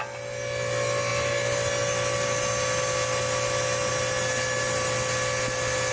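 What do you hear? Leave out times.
Hydraulic pump of a 90-ton Edwards ironworker running with a steady hum and whine while the shear cuts a 6-inch by 5/8-inch steel plate.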